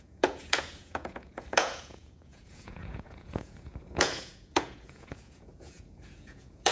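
Plastic latches of an all-in-one PC's front speaker cover snapping into place as it is pressed onto the bezel: a scattered series of sharp clicks, the strongest about six and a half seconds in.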